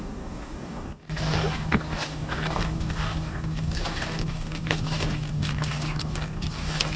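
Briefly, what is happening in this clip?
Water lapping and splashing against the hull of a small timber sailing dinghy under way in light wind, with a steady low hum underneath. The sound breaks off and changes abruptly several times.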